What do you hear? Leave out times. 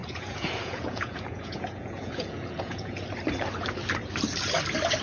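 Water trickling and lapping against the hulls of two side-tied boats, over a steady low engine hum.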